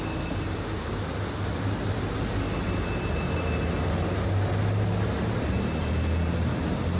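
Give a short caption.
A low, steady rumbling roar with a hiss over it, swelling gradually louder.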